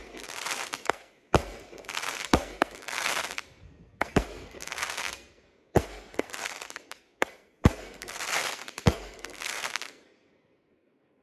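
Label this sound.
firework cake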